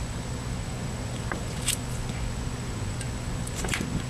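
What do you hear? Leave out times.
Ornate box turtle biting and chewing a cockroach.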